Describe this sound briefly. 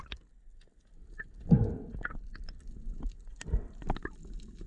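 Water gurgling and sloshing in irregular bursts around an underwater action camera.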